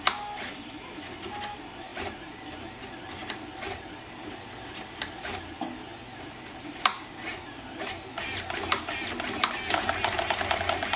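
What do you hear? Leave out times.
WPL B36 Ural 4320 1/16-scale RC truck: its steering servo buzzes and clicks in short bursts as the front wheels are turned back and forth.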